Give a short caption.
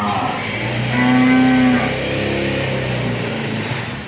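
Cattle mooing: two drawn-out calls.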